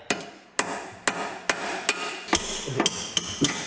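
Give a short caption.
A hammer striking a steel punch to drive the upper control arm pinch bolt out of a B8 Audi S4's steering knuckle.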